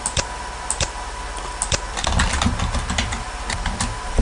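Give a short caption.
Typing on a computer keyboard: separate key clicks at an uneven pace, with short pauses between them.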